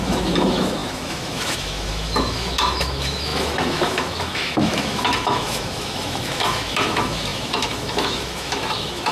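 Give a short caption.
Irregular metallic clicks and clinks of a long-handled wrench working the 19 mm caliper bolts on a Ford Ranger's front brake caliper, in small clusters.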